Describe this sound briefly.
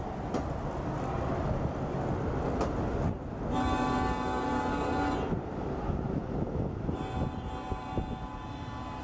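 Hi-rail truck's multi-tone horn sounding two blasts as it comes along the rails.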